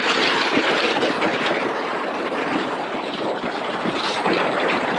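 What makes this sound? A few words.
wind noise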